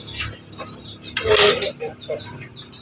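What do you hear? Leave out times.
Chickens calling and pecking at feed.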